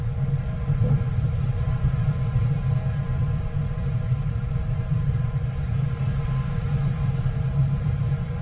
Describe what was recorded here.
가파도 (Gapa-do) is a very small island south of Jeju-do...it is very low lying and exposed to the elements...the clay urns are used for fermenting foods such as kimchi and for making Magkeolli (rice wine) and are to be found at most households throughout Korea...